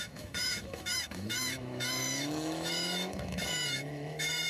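Rally car engine accelerating hard past, its pitch climbing for about two seconds and then dropping away. Repeated short, high-pitched honking hoots sound over it.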